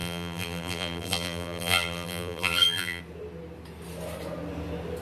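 Metal clinks and scrapes of a spoon against a small stainless steel jar as powdered sugar is emptied out, three sharp strokes about a second apart, the last the loudest. A steady low hum runs underneath.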